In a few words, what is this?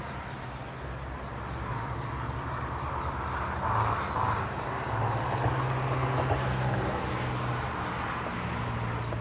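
insects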